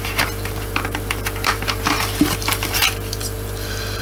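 Small clicks and taps of a screwdriver and hard plastic as the Torx screws and end cap are worked off a Dyson DC25's brush roll housing: about half a dozen sharp, irregular clicks over a faint steady hum.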